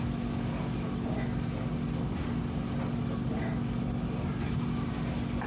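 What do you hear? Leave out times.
Steady low hum.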